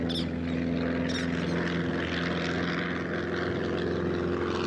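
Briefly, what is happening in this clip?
Propeller aircraft flying over.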